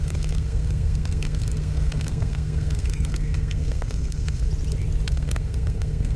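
Fire crackling steadily, with scattered sharp pops over a low rumble and a faint steady hum.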